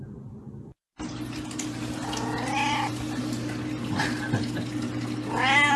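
A domestic cat meowing twice, about three seconds apart, each meow rising and then falling in pitch, the second one louder. A steady low hum runs beneath.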